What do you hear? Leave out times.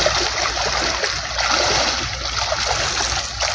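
Pond water splashing and sloshing as people wade through it dragging fishing nets, with a few sharp splashes.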